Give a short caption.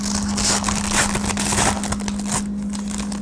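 Trading card pack wrapper being torn open and crinkled, in two spells of crackling, over a steady low hum.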